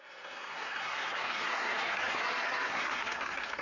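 Audience applauding, swelling up over the first second and then holding steady.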